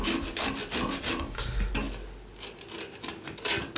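A lemon being grated on the fine side of a stainless steel flat grater to take off its peel as zest. Quick rasping strokes come about four a second, with a short pause about two seconds in.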